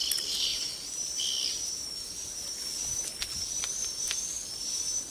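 Insects trilling in a continuous high-pitched chorus, with a few faint clicks.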